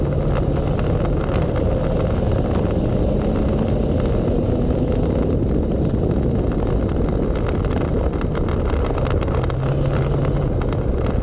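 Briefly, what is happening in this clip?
Sprint car's V8 engine running hard on a dirt oval, heard from the cockpit: loud and unbroken, its pitch climbing several times as it accelerates and settling lower in between.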